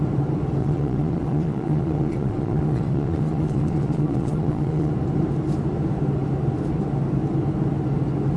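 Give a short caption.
Cabin noise inside a commercial passenger airliner in flight: a steady drone of engines and airflow with a low, unchanging hum.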